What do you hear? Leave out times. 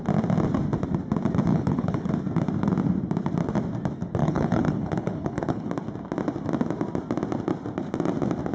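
A fireworks display firing without a break: a dense, continuous run of bangs and crackling.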